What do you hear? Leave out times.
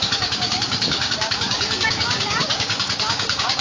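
A strong jet of water pouring and splashing into a pool in a steady rush.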